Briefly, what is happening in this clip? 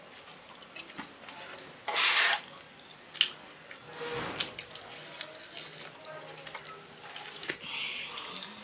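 Eating by hand: quiet chewing and small mouth smacks, with scattered clicks of fingers mixing rice on a steel plate.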